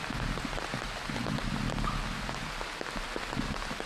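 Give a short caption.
Steady rain, with many individual drops ticking sharply onto a nearby surface.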